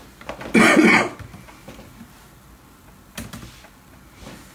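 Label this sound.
cough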